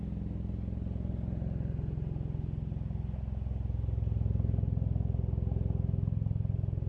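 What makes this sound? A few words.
rumble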